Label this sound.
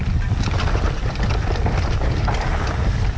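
wind noise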